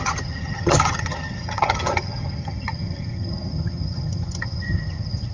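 Clicks and light knocks of a 2010 Honda Odyssey's plastic fuel pump module being handled and turned as it is worked out of the fuel tank. The sharpest click comes about half a second in, and a dull knock comes near the end.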